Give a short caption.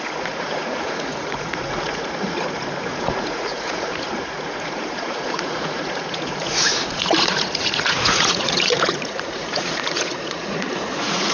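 Small creek running steadily.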